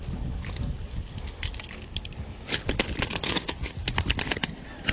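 Rapid clicking and clattering of metal pliers, a hard plastic minnow lure and its hooks as the lure is worked out of a fish's mouth and dropped onto a concrete boat ramp, thickening into a dense flurry of clicks about halfway through.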